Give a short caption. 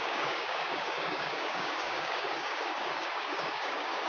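Shallow mountain stream rushing steadily over a gravel bed, with a few short, sharp knocks of a shovel against stones in the water.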